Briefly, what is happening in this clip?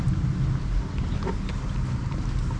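Wind buffeting an uncovered GoPro microphone, an unsteady low rumble that swells and fades, with faint footsteps on pavement.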